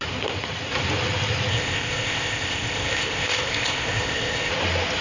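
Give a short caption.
Chopped onions sizzling loudly in hot oil in an aluminium pot.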